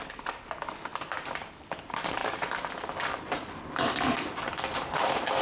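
A clear plastic parts bag crinkling and crackling as it is handled and pulled open by hand, with faint rustles at first and louder crackling from about two seconds in.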